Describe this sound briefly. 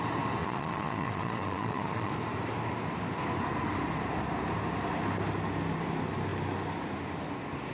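Express coach's diesel engine running as the bus pulls in and turns slowly, a steady low drone that grows louder as it passes close.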